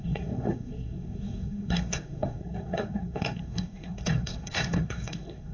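Handling of a power adapter and its cable: a few sharp clicks and knocks with light plastic rustling, as the adapter is plugged into a wall socket.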